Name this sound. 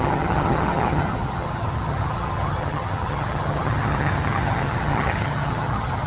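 insects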